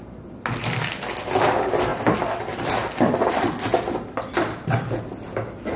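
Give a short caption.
Cardboard box and plastic packaging being handled as parts are packed away.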